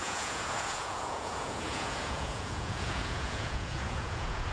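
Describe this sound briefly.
Jet engines of an Airbus A320-family airliner rolling along the runway past and away, a loud steady rushing noise whose pitch falls as it goes by.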